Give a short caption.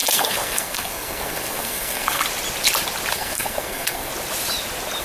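Hands and feet stirring shallow muddy water: scattered small splashes, sloshes and trickles.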